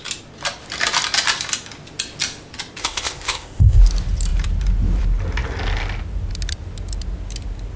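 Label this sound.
explosion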